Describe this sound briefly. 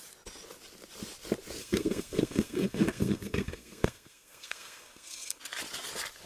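Camping gear being handled and packed up.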